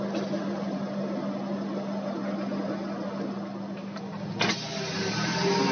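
An engine running steadily, a low even drone over a background hiss, with one sharp knock about four and a half seconds in.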